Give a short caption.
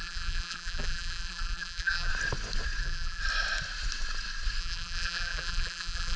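Skis sliding and scraping over packed snow on a piste, with wind rumbling on the microphone.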